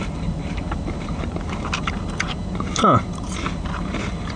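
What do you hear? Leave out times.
A person biting into and chewing a curly fry, with small, irregular crunching clicks throughout.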